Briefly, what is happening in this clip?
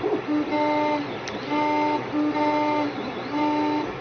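Creality CR-10S 3D printer printing, its stepper motors giving four short bursts of a steady pitched whine as the print head moves, over a steady hum. The printer is standing directly on the table without vibration dampeners.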